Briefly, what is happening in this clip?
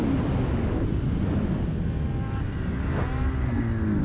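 Ski-Doo Summit Turbo R snowmobile's turbocharged 850 two-stroke twin revving hard as it is ridden.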